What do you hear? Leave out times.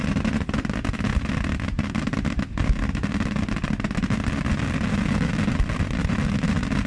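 Daytime aerial fireworks barrage: a dense, unbroken string of shell bursts and crackling reports.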